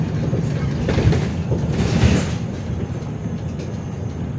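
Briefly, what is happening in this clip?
City bus engine running as the bus drives, heard from inside the passenger cabin, with the body and fittings rattling and clicking throughout.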